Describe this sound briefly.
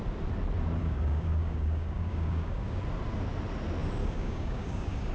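Steady city street ambience: road traffic noise with a heavy low rumble, heard from a moving bicycle.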